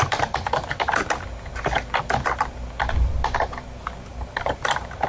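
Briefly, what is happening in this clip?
Typing on a computer keyboard: runs of rapid keystrokes broken by brief pauses.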